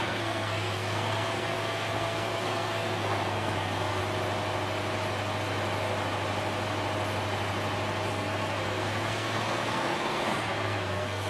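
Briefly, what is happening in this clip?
Bentley Mulsanne Speed's 6.75-litre twin-turbo V8 idling steadily just after a push-button start, with a deep, even hum at the exhaust.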